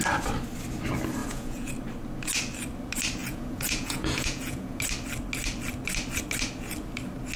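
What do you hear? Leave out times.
Hair-cutting scissors snipping close to the microphone in quick, irregular runs of sharp clicks.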